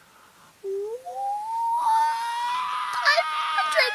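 A woman's voice draws out an excited, high "Ohhh": it rises in pitch about a second in, then holds one high note for about three seconds.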